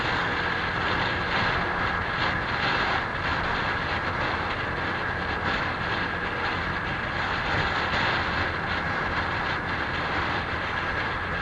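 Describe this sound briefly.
Honda PCX scooter under way: its engine running steadily, mixed with wind and road noise.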